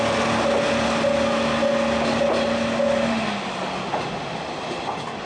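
Kanto Railway Joso Line diesel railcar running past close by: a steady engine hum over wheel and rail noise, with a few clicks as the wheels cross rail joints. The hum drops away about three and a half seconds in and the sound fades.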